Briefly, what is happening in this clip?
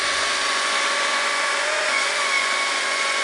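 Battery-powered STIHL MSA 220 chainsaw running at full speed and cutting through a log: a steady electric-motor whine over the rasp of the chain chewing wood.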